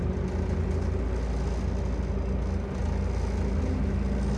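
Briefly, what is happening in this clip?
Heard from inside the passenger saloon, a Scania N230UD OmniCity double-decker bus is under way. Its Scania DC09 nine-litre five-cylinder diesel runs steadily with road noise, and the engine note shifts as the bus changes speed.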